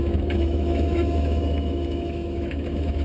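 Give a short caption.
Bobcat E50 mini excavator's diesel engine running steadily under load, with a steady whine over the low rumble, and wood cracking and splintering at intervals as trees and brush are pushed over.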